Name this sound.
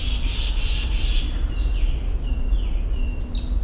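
songbird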